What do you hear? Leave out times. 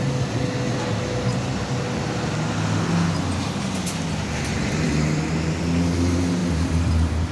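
Street traffic: cars and a ute drive through the intersection.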